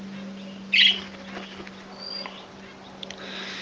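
A single short, loud bird chirp about a second in, followed a little after two seconds by a brief thin high whistle, over a steady low hum.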